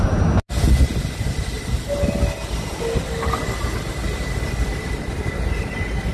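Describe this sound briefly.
R68A New York City subway train standing at a station platform: a steady low rumble with a faint, steady high whine from its running equipment.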